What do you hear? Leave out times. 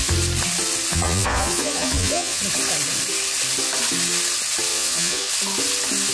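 Boiled rice and chopped vegetables sizzling steadily in hot oil in a non-stick kadai, being stir-fried into veg fried rice. A wooden spatula turns and scrapes them against the pan, adding light scrapes and taps.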